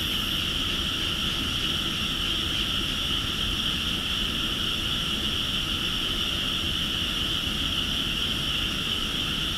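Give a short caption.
A dense, steady night chorus of frogs from rice paddies, with a thin high-pitched tone above it that shifts a few times.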